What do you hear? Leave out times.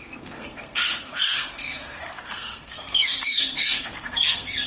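A flock of rose-ringed parakeets screeching in clusters of short, shrill calls.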